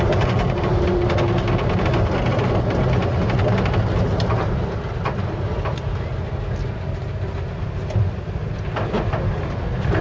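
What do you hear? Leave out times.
1955 Chevrolet 3100 pickup truck being driven, heard from inside the cab: engine and road noise.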